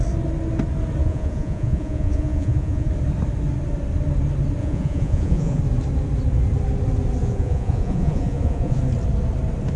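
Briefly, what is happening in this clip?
Electric Dubai Metro train heard from inside the carriage: a steady low rumble of wheels on the track.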